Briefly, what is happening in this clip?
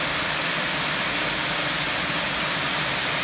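Istobal M12 rollover car wash in its drying stage: the gantry's blowers send a steady rush of air over the car, over a low hum, while the gantry travels along it.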